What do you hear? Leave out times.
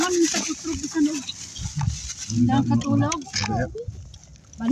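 People talking close to the microphone.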